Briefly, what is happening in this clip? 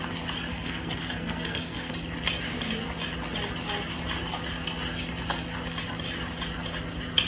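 Small wire whisk stirring dry ground spices in a stainless steel bowl: a faint, steady scratching with light ticks of the wires against the metal.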